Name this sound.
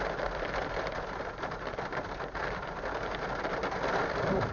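rain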